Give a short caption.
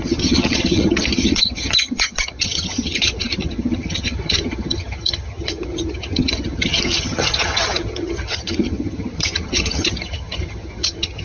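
A screwdriver working the screws and plastic body of a Schuko socket coupling: a run of small clicks, taps and scrapes.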